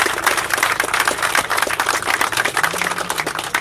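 A group of people applauding: many overlapping hand claps.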